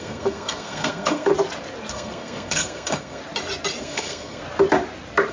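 A cleaver and knife knocking and clinking against a wooden chopping block while fish is cut: about eight sharp, irregular knocks.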